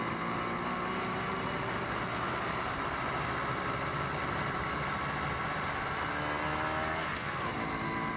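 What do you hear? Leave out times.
Motorcycle engines in a slow-moving group of bikes, heard from a riding motorcycle, over steady road noise. The engine pitch rises and falls as the bikes speed up and slow down.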